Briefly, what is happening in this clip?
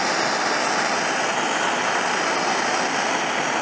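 Hand-held gas torch burning with a steady hiss as it heats an aluminium skeg weld while aluminium rod is fed in; its gas bottle is starting to run low.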